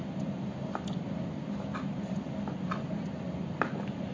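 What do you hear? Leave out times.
Kitchen knife cutting cooked chicken into small pieces on a cutting board.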